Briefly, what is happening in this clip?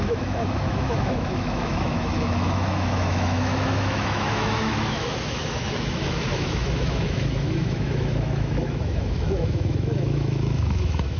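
Street ambience.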